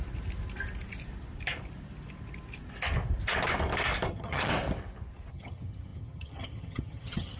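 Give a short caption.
A few clicks and short rattles.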